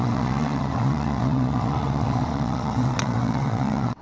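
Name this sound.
motor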